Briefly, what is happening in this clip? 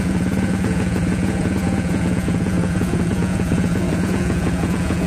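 Freshly assembled big-bore (300cc-plus) XRM 125-based single-cylinder four-stroke motorcycle engine running through a temporary upright muffler.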